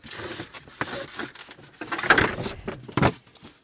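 Plastic seedling plug trays being rummaged through and pulled from a stack: irregular rustling and light clattering, with a sharp click near the end.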